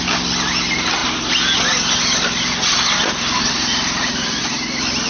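Radio-controlled cars racing on a track: many short rising and falling motor whines as the cars accelerate and brake, over a steady low hum, with one sharp crack a little over two and a half seconds in.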